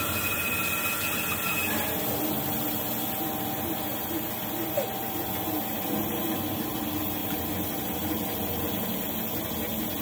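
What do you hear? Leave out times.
Band saw running while resawing a log on a sled, the blade cutting through the wood with a steady high whine.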